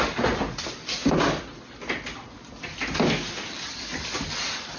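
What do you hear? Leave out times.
Cardboard and a plastic protective cover being handled while unpacking a monitor: a few separate dull knocks and scrapes.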